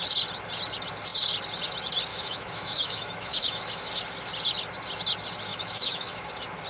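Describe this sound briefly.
Spanish sparrows chirping.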